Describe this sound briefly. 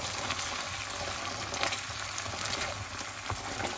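Tomato passata frying and sizzling with sautéed onion and garlic in a nonstick pan, stirred in with a wooden spatula that scrapes the pan.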